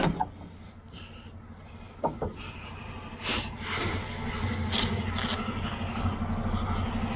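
A loud metal bang right at the start as the trailer's rear swing door is swung back, then a semi truck's diesel engine idling steadily, growing louder about halfway through, with a few scattered scuffs and clicks.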